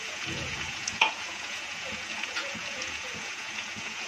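Sliced onions and green chillies frying in oil in a kadai, under a freshly added layer of tomato paste: a steady sizzle with scattered crackles, one sharper pop about a second in.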